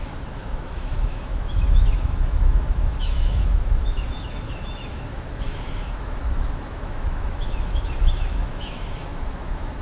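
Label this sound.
bird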